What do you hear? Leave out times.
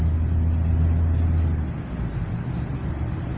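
Car engine and tyre noise heard from inside the cabin while driving, a steady low drone.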